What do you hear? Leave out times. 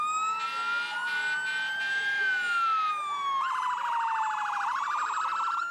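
Several fire-engine sirens sounding at once as the trucks pass.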